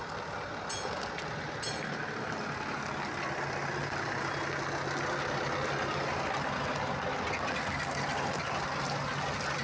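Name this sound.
level crossing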